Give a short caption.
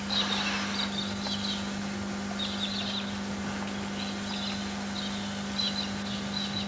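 Wild birds chirping and calling in short scattered bursts, over a steady low hum.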